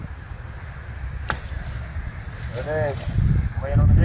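A golf bunker shot: the club strikes the sand and ball once, a single sharp hit about one and a half seconds in.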